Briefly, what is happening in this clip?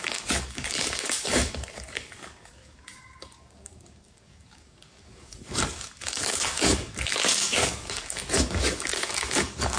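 Hands squishing, folding and stretching glossy slime mixed with colourful bits and glitter, giving dense wet clicks and crackles.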